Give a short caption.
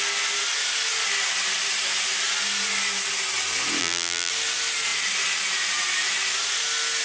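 Handheld angle grinder with a sanding disc running steadily against a curved block of wood, a continuous abrasive hiss over the motor's whine, whose pitch wavers up and down.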